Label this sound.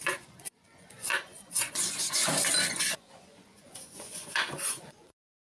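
knife chopping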